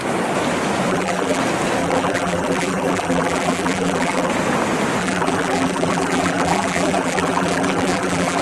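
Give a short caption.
Heavy hail falling steadily: a dense, unbroken noise of hailstones striking the ground.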